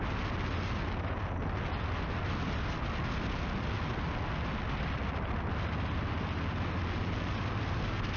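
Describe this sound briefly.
Motorcycle engine running at road speed, with wind rushing over the microphone.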